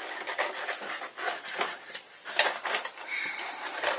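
Scattered light clicks and taps of small painting tools and supplies being handled on a work table, with a short high squeak about three seconds in.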